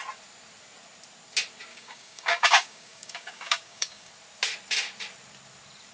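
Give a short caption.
Dry wooden branches being snapped by hand.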